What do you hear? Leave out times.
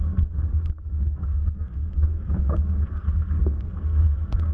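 Wind buffeting a GoPro mounted on a windsurf mast, a heavy steady rumble, with water rushing past the board as it planes. Frequent sharp clicks and knocks run through it.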